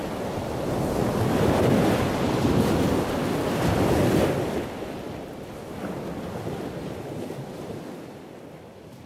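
Ocean surf washing in, with wind on the microphone; the noise swells and eases, then fades out over the last few seconds.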